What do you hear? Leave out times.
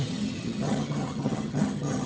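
Turbocharged Mazda 13B two-rotor rotary engine in a Toyota Starlet on a hub dyno. It runs steadily.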